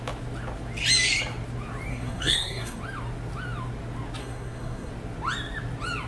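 Newborn Labradoodle puppies squeaking: short high squeaks, each rising then falling in pitch, in two runs, about four around the middle and three more near the end. A brief rustle about half a second in is the loudest sound.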